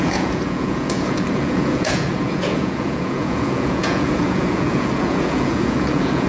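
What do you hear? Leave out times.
Spatula knocking and scraping against a large metal paella pan while stirring.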